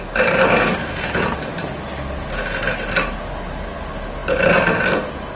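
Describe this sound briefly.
A hand rasp or file working wood.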